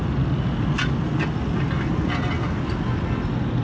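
Steady low mechanical hum with two sharp clicks about a second in, as the handle of a hydraulic floor jack under the car is worked.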